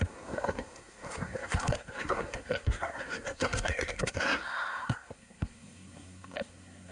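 Footsteps of a hiker walking a stick- and rock-strewn woodland trail: irregular sharp clicks and crunches for about five seconds, with a short breathy rustle near the middle. Then the steps stop, leaving a low steady hum and one more click.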